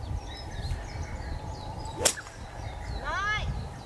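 A golf ball struck off a grassy slope with a 4-utility (hybrid) club, giving one sharp crack about two seconds in. About a second later a brief pitched sound arches up and then down.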